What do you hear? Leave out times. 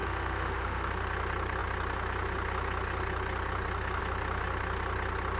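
The 1995 Dodge Ram's 5.9-litre Cummins inline-six turbodiesel idling steadily.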